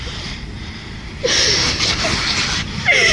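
Human breathy vocal sounds: a breathy exhalation about halfway through, then a short voiced cry near the end, over low rumble on the microphone.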